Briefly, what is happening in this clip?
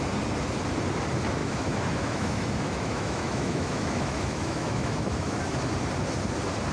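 Steady rush of river water pouring through the open barrage gates below, mixed with the noise of a passenger train running across the bridge.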